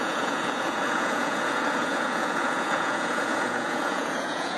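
Steady hiss of a hand-held gas blowtorch flame heating a copper pipe joint for soldering. The sound stops abruptly right at the end.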